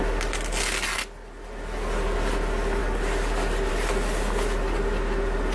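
Fabric of a winter jacket's sleeve rustling as hands work and tighten its cuff, with a short rasp about half a second in.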